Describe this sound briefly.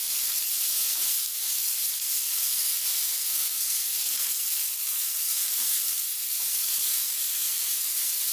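Cubes of pork belly sizzling in a frying pan, a steady high hiss, with scattered light clicks as wooden chopsticks turn the pieces against the pan.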